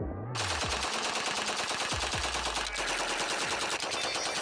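Uzi submachine gun firing on full automatic: a rapid, continuous string of shots that starts about half a second in and keeps going.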